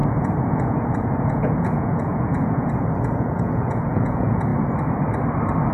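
Car turn indicator ticking evenly, about three clicks a second, over the steady road and engine noise inside the moving car's cabin, as the car takes an exit.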